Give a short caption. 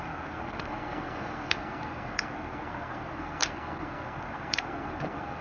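Four short, sharp snips and clicks from scissors trimming the clear plastic wrapping around a bundle of lithium-ion battery cells, over a faint steady hiss.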